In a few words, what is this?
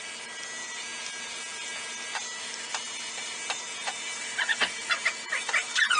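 hair clippers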